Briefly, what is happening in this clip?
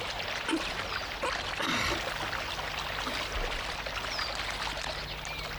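Steady trickling of a stream.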